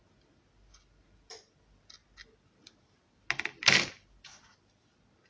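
Small clicks and taps of 3D-printed PLA paddle-wheel parts being handled, with a louder clatter of plastic about three seconds in.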